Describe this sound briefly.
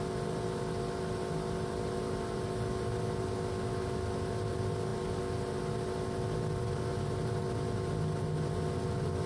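Steady electrical hum made of several constant tones over a background hiss, with no distinct clicks or knocks.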